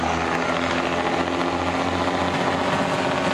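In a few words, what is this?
diesel train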